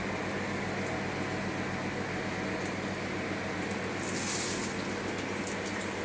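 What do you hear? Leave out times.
Charcoal basket chicken grill machine running, giving a steady low hum under a continuous hiss.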